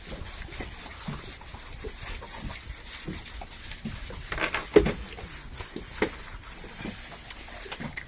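Gloved hands handling and rubbing a green sea turtle's shell on a boat deck: scattered knocks and rubs over a steady hiss of wind and sea, with the loudest knocks about four and a half seconds in and again shortly after.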